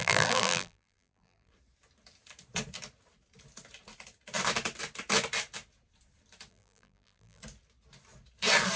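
Brown packing tape being pulled off its roll and stuck around a cardboard box: three loud tearing rips, each about a second long, at the start, about halfway and near the end, with lighter taps and scrapes on the cardboard between.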